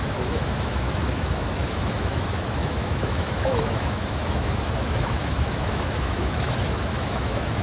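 Steady rush of flowing creek water, an even hiss that does not change.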